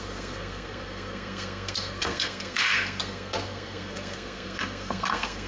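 A scattered series of knocks and taps as eggplants and a kitchen knife are put down on a wooden cutting board, the loudest about two and a half seconds in.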